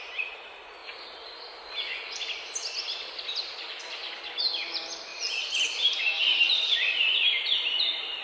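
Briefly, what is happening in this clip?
Birds chirping and singing without a break.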